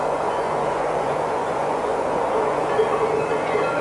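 Steady rushing noise of a passing electric train heard through a camcorder microphone. Faint ringing tones come in about three seconds in.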